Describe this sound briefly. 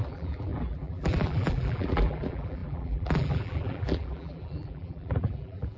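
Aerial firework shells bursting in a large display.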